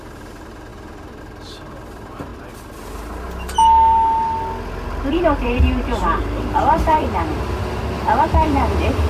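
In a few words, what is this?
bus door chime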